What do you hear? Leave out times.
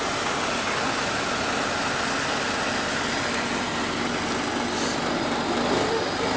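Airport ramp bus driving across the apron, heard from inside the cabin.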